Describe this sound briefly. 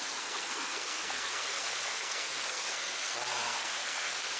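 Mountain stream running over boulders and down small cascades: a steady, even rush of water.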